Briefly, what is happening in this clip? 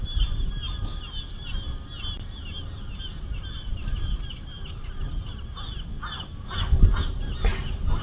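A flock of birds calling.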